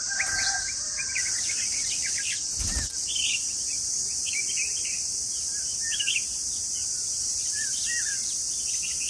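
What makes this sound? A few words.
bird chicks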